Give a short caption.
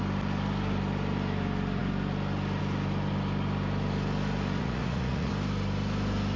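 John Deere 420 garden tractor's Onan twin-cylinder engine running steadily while the tractor pushes snow with its angled front plow blade.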